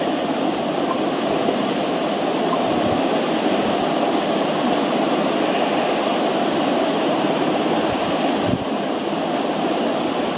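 Steady rushing room noise with no distinct events, like a fan or air conditioner running, with a brief slight dip about eight and a half seconds in.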